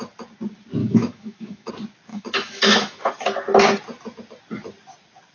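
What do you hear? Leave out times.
Handling noise of a piezo pickup's thin lead being fed through a drilled hole in an acoustic guitar's body: small rustles and taps of the cable on the wooden body.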